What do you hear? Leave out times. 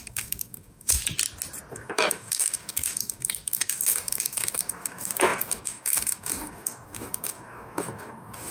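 Hands handling AAA batteries and a small remote control: an uneven scatter of small clicks and taps as the batteries are set down and pressed into the remote's battery compartment.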